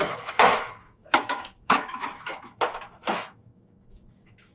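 Aluminium extension ladder and its top bracket scraping and clattering against the house wall as they are shifted into place: five or so short, harsh bursts over about three seconds.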